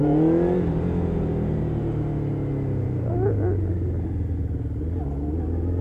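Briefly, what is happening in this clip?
Motorcycle engine running at low speed.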